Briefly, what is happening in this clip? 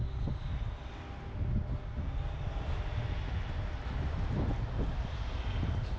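Wind buffeting the camera's microphone in a snowstorm, a steady heavy rumble, with scattered knocks and brief swishes over it.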